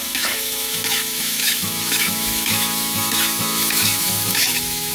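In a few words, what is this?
frying food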